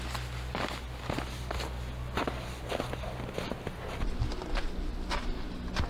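A hiker's footsteps on a snowy trail, a step about every half second.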